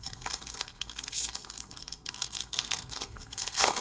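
Cellophane wrapper of a Panini Prizm basketball card cello pack crinkling as it is torn open and peeled off the cards by hand, in a steady run of small crackles with a louder rustle near the end.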